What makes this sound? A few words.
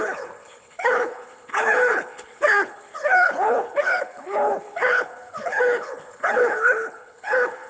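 dog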